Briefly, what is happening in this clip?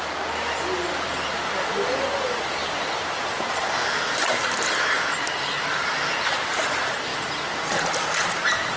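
Steady background noise.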